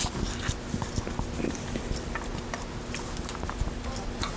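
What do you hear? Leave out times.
Scattered small metal clicks and taps from a CZ 241 shotgun's receiver and trigger group being handled.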